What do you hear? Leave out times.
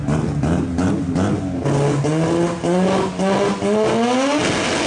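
Mazda RX-7's 13B two-rotor rotary engine at a drag strip.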